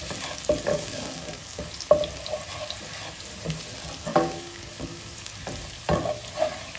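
Garlic-ginger paste and chopped green chillies sizzling in hot oil in a non-stick pot, stirred with a wooden spatula. The steady frying hiss is broken by a few sharper scrapes and knocks of the spatula against the pot, about every one to two seconds.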